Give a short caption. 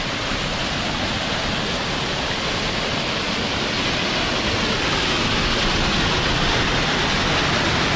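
Waterfall on a spring-fed mountain creek.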